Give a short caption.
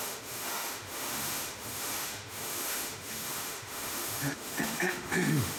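Hand sanding of a filler-primed car body panel.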